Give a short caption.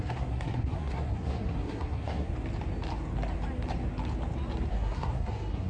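Hooves of two police horses clip-clopping at a walk on a tarmac road, a steady run of sharp hoof strikes over a low background rumble.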